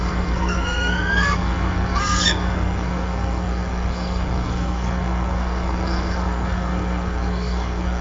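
Bald eagle calling: two short, rising, clear calls about a second apart, near the start. A few faint high chirps follow, over a steady low hum.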